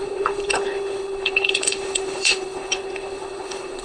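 Scattered light clicks and scrapes of a wrench and socket extension working the starter's mounting bolts on a Yanmar diesel, with one sharp metallic click about two and a half seconds in. A faint steady hum runs underneath.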